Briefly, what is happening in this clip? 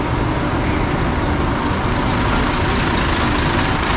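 Steady city street traffic noise, with the running engines of nearby motor vehicles and a constant hum.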